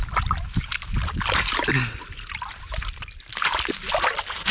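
Water and slush splashing and sloshing in an ice-fishing hole in irregular bursts as a large fish thrashes and is lifted out by hand.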